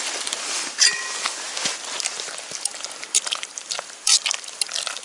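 Cooking-pot handling sounds: a utensil clinking and knocking on an aluminium pot of dumplings on a camp gas stove. One ringing clink comes about a second in, then a run of small clicks, with two sharp knocks about a second apart near the end the loudest.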